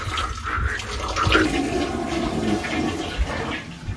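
Water rushing and gurgling in a toilet bowl, starting suddenly and dying away near the end.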